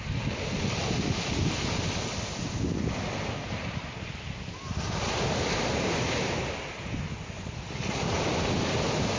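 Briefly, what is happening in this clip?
Sea waves breaking on a pebble beach and washing up the shingle.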